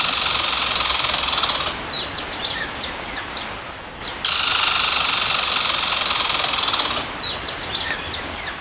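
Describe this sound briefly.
A looped nature sound track.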